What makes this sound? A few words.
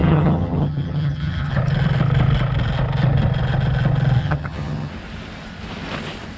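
paramotor engine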